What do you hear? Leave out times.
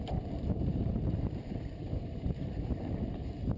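Mountain bike riding fast down a rocky dirt trail: steady wind buffeting the microphone, mixed with the rattle and crunch of the tyres and frame over loose stones.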